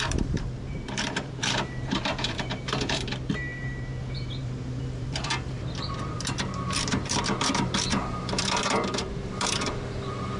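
Small ratchet wrench clicking in short quick runs, stopping and starting, as bolts with nylon lock nuts are tightened down. A steady low hum sits underneath.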